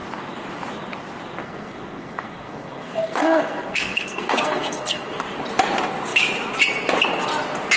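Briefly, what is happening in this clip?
Tennis rallies on an outdoor hard court.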